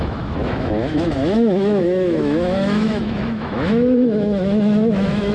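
85cc two-stroke motocross bike engine running hard, its pitch rising and falling with the throttle, dropping briefly about three and a half seconds in, then sweeping up and holding a steady high rev near the end. A rough rushing of wind on the microphone runs underneath.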